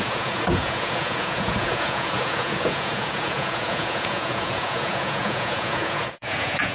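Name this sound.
bamboo chopping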